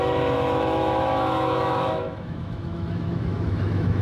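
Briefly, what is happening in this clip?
Diesel locomotive air horn sounding a chord.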